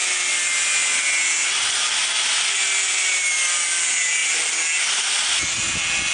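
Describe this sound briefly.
Handheld angle grinder cutting metal: a steady, loud hissing grind with a faint wavering whine.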